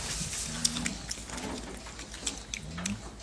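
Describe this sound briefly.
Capuchin monkey eating asparagus.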